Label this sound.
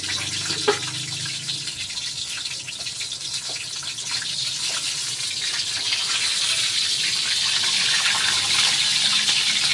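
deep frying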